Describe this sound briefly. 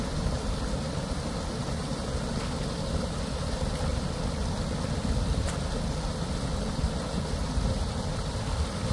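Water gushing from a hose pipe outlet and splashing into a stream pool: a steady rushing sound.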